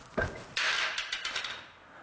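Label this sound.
woodblock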